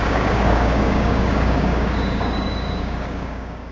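Road noise inside a moving Sprinter van's cabin: a steady low rumble with tyre hiss, fading away near the end.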